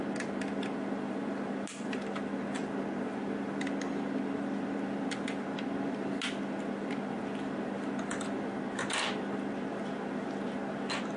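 Plastic Lego bricks clicking and tapping as pieces are handled, pressed together and set down on a table, with a short rattle partway through and a quick run of about six clicks near the end. A steady low hum lies underneath.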